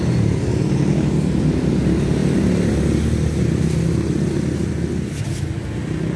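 A motor vehicle's engine running close by: a steady low rumble.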